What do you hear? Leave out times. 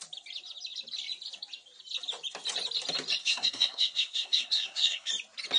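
Month-old village chicks peeping.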